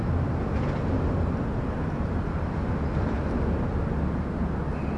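Wind buffeting the action camera's microphone: a steady, choppy low rumble with a thin hiss over it.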